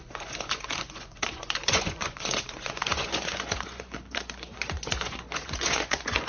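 Metallized anti-static plastic bag crinkling and crackling as hands peel it off a graphics card: a dense, continuous run of crackles that stops at the very end.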